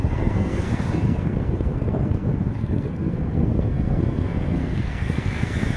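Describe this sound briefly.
Wind buffeting the microphone of a camera on a moving bicycle: a loud, steady low rumble.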